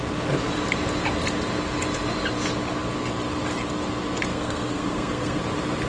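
Eating sounds from a whole roast pig: fingers picking at the crisp skin and meat, and chewing, heard as scattered small clicks and crackles over a steady hum.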